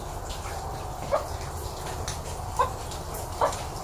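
A hen clucking: three short, faint clucks spread over the second half, over a steady low background hum.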